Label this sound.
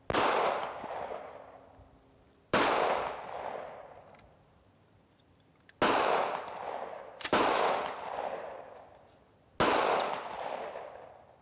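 rifle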